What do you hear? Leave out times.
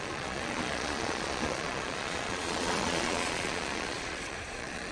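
Gentle sea surf.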